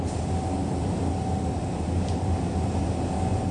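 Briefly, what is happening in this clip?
A machine running steadily and loudly: a continuous low hum with a steady mid-pitched whine over it, and no separate knocks or impacts.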